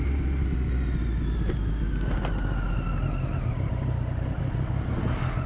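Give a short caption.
Triumph Street Triple 675's inline three-cylinder engine with an Arrow aftermarket exhaust, heard from the bike while riding slowly.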